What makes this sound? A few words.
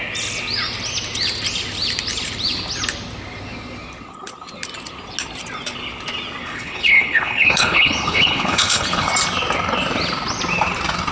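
bird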